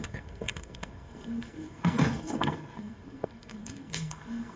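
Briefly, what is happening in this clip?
Handling noise of a cassette Walkman and its cable on a wooden desk: scattered clicks and knocks of plastic and a jack plug.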